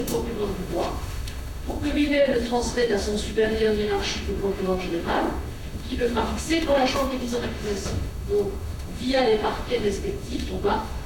Quartier des Bruyères, Ottignies-Louvain-la-Neuve, Belgique - A course of legal matters
In the Montesquieu auditoire, a course of legal matters. Near everybody is sleeping ^^